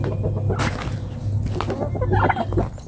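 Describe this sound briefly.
A flock of chickens feeding, with soft scattered clucks and sharp clicks and taps throughout.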